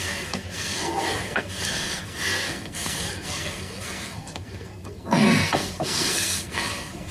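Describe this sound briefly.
Arm wrestlers straining in a locked hold: repeated hard breaths and exhales.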